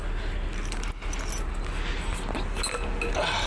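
Light metallic jingling and clinking from someone climbing a steel wall ladder, over a steady low hum, with two louder jingles near the end.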